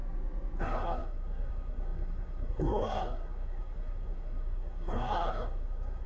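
A man breathing out hard three times, about two seconds apart, while straining to hold a tensed biceps flex, over a steady low hum.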